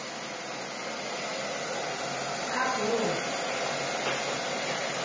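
Hair dryer running steadily, blowing air onto glowing charcoal briquettes to fan them hotter.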